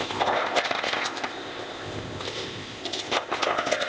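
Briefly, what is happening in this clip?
Flat stones clacking and clicking against one another as a hand rummages through a cardboard box full of them and picks some up, with a rustle of shifting stones between the irregular knocks.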